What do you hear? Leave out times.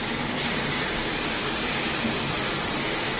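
Steady, even hiss of background noise with no breaks or changes.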